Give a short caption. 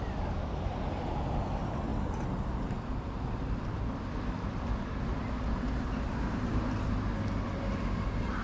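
City street traffic.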